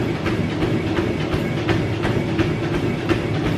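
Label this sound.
treadmill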